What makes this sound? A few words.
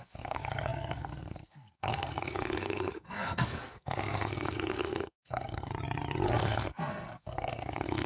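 jaguar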